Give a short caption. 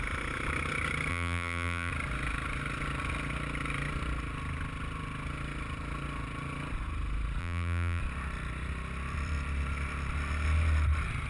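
Off-road motorbike engine running and revving, the note rising and falling with the throttle, as heard from a helmet-mounted camera on the riding bike. A few knocks and clatter from the bike going over rough ground.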